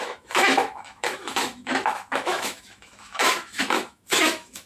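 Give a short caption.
Latex modelling balloon squeaking and creaking in a string of short, irregular squeaks as it is squeezed and twisted into small bubbles.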